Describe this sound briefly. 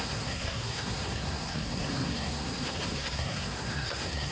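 Steady high-pitched drone of insects over a low rumble, with scattered light clicks and rustles from the dry leaf litter.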